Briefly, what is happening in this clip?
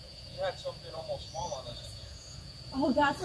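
Night insects trilling in one steady high tone, with faint hushed voices.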